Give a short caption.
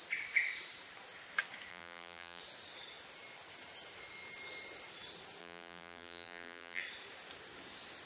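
Steady high-pitched drone of forest insects, with a few faint short whistles.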